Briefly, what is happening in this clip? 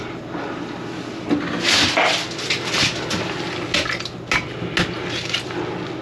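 Dishes and metal clattering and clinking in two bursts.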